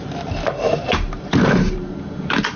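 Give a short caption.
Food processor run in short pulses, its blade churning a dry mix of flour, cornstarch, cocoa powder and sugar.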